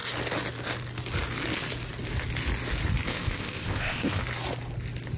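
Plastic shrink wrap crinkling and tearing as it is pulled off a rolled canvas. The loudest sharp crackle comes right at the start, followed by a few smaller crackles and then softer rustling.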